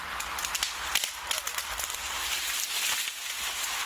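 A small tree coming down after being cut with a chainsaw: a run of cracking and snapping as its branches break through the undergrowth. The chainsaw's engine runs low underneath.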